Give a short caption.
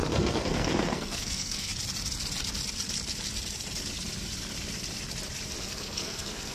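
Heavy rain falling on grass and ground, a steady hiss, with a stream of rainwater pouring off a roof and splashing onto the ground.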